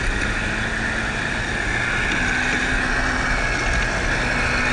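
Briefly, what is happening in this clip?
Rowing shell under way: water rushing and gurgling along the hull and around the oars. A steady high whine runs over this for about the first two-thirds and cuts off suddenly.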